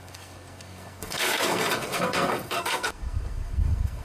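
A towel rustling and flapping as it is spread over a metal-framed lounge chair, with light clinks, starting about a second in and lasting about two seconds. A low rumble follows near the end.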